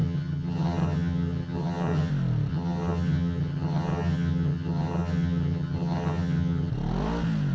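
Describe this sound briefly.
Kawasaki ER-6n's parallel-twin engine revving through a GPR 2-in-1 aftermarket exhaust.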